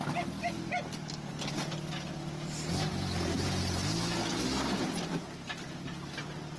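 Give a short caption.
Off-road truck engine running and revving up in two surges as it climbs over rocks on a trail, with a few sharp knocks in between.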